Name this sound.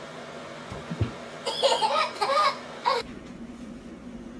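child laughter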